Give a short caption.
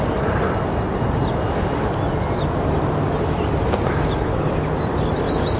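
Steady low outdoor background noise with small birds chirping now and then.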